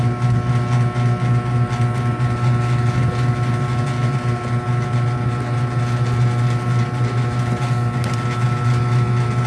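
Steady low machine hum with several constant tones, and one sharp click about seven and a half seconds in.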